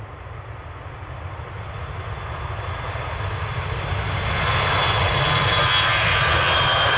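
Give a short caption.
Airbus A321 jet engines at takeoff thrust as the airliner rolls past and climbs out.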